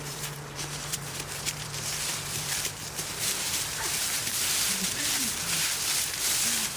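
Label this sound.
leaves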